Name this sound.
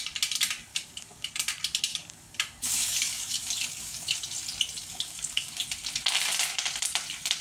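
frying oil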